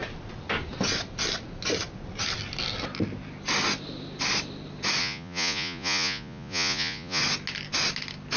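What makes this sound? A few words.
spray can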